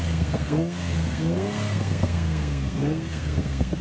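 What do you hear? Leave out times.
Nissan 350Z's 3.5-litre V6 running through an aftermarket XO2 exhaust.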